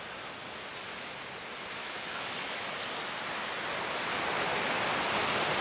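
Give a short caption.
Sea waves breaking and washing up a beach.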